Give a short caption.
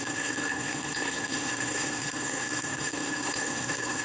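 Slices of liverwurst sizzling in a frying pan.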